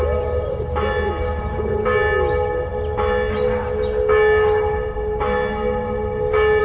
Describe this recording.
What is interesting in this recording is the changing tone of the bells after the initial three-ring signature. I imagine a different hammer/clapper is used to achieve the slightly 'phasey' and duller sounding ring for the continuous tolling that follows. Oh and at the beginning you can here the rustle of a field mouse curious as to what I was doing - very sweet!